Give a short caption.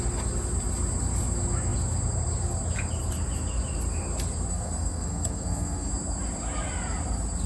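Steady high-pitched insect drone.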